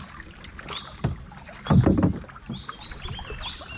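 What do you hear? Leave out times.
Kayak paddling: the paddle blades strike and splash in the river water.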